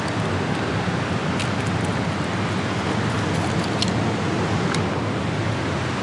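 Steady rush of fast, turbulent spillway water below a dam, with a few faint clicks about one and a half, three and a half and four and a half seconds in.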